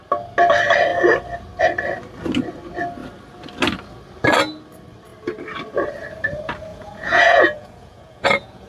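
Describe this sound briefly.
Steel ladle clinking against the rim and sides of an aluminium pressure cooker as fried potatoes are scooped out. There are several sharp, separate clinks at irregular intervals.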